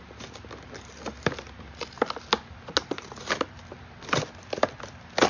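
Clear plastic blister pack crackling and crinkling in a run of sharp, irregular snaps as it is pried and torn away from its cardboard backing card.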